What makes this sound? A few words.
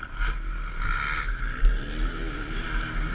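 dirt bike engine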